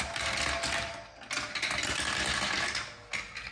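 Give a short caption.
Plastic marbles clattering and rattling through a VTech Marble Rush plastic track set: several balls at once rolling around the spiral funnel and knocking down the chutes in a dense, continuous run of clicks.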